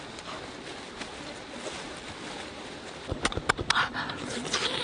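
Close-up eating sounds: wet chewing and lip smacking, with a cluster of sharp mouth smacks about three and a half seconds in.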